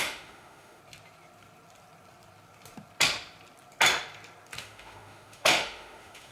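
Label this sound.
hatchet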